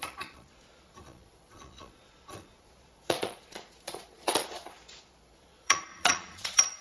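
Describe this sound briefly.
Steel parts of a wheel-bearing puller tool and the old rear wheel bearing clanking and clinking as they are taken off a van's rear hub and handled. The knocks are sharp and scattered.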